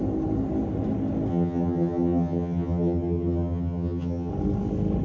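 Dash 8 turboprop's engines and propellers droning through the cabin during the takeoff roll, the tone rising in pitch about halfway through, over a low rumble from the main-gear tyres rolling on the runway.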